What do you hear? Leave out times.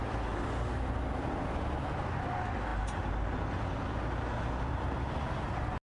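Steady low drone of a semi-truck's diesel engine and road noise inside the cab at highway speed.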